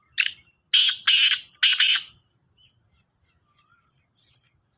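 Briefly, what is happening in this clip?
Caged black francolins calling.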